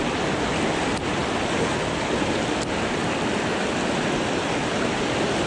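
Shallow stream rapids rushing over rocks: a steady, even rush of water close to the microphone.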